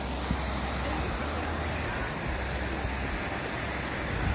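Steady rushing of a small waterfall cascading over rocks into a pool.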